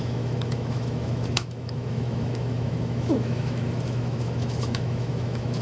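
Steady low hum of room machinery, with scattered small clicks of scissors snipping packing tape on a cardboard box; the sharpest click comes about one and a half seconds in.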